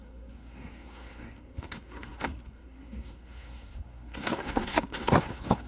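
Frozen vacuum-sealed meat packs being handled and shifted in a cardboard box: crinkling plastic and light knocks. The noise grows busier and louder about four seconds in.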